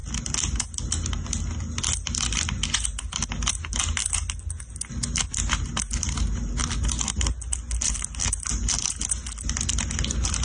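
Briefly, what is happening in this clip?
Crinkling and crackling of a sheet of thin snakeskin-print nail transfer foil being handled and pressed onto a nail, in many small irregular crackles.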